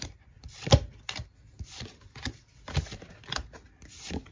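Pokémon trading cards being slid from the back of a hand-held stack to the front one at a time: an irregular series of short papery swipes and flicks, roughly two a second, the sharpest about a second in.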